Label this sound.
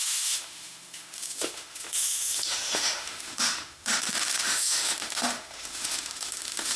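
plastic wrap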